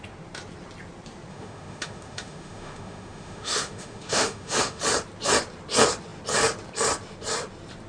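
A person slurping instant cup noodles: a run of about ten short, loud slurps, roughly two a second, starting about three and a half seconds in. Before that there are a few faint clicks.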